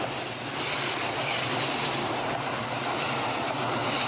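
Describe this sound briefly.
KiHa 85 series diesel express train passing close by.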